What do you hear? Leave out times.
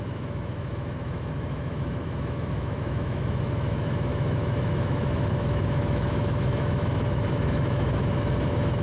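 Fire engine's motor running steadily while pumping water to charged hose lines.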